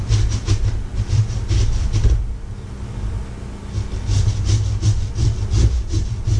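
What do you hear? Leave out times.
Boiled potatoes being grated on a flat metal hand grater standing in a stainless steel bowl: quick, repeated rasping strokes with a low knock of the grater against the bowl.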